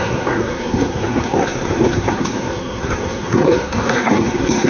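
Thin kefir batter being stirred by hand with a metal utensil in a glass bowl: soft wet stirring with light clicks against the glass, and one louder knock about three and a half seconds in.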